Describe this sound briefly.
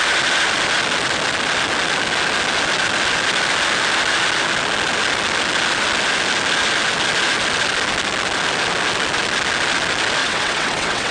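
Flexwing microlight trike in cruising flight: its engine and propeller run at a steady, unchanging note under loud rushing wind.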